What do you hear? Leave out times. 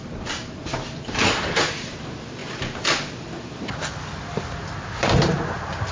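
A few light knocks and clatter as gear is handled.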